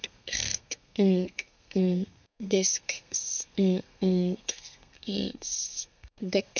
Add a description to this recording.
El cuestionamiento y el secuestro del lenguaje son los temas que se abordan a través de la instalación de esta Deads Drops de sonido. Entre la ciudad de Rennes y Barcelona los archivos sonoros contenidos en estas Dead Drops constituyen un medio de comunicación mediante el uso de un lenguaje abstracto, incluso de un nuevo lenguaje, como Isidore Isou en su obra «tratado de valiente y de eternidad» O Guy Debord explorando el secuestro cerca de los letristas. En la dead drop se encuentra la elocución de las consonantes de la descripción del proyecto. Esto lleva a una discusión entre las dos ciudades mediante un diálogo de puesta en abismo a la sonoridad absurda que apela a la noción de repetición y de absurdo.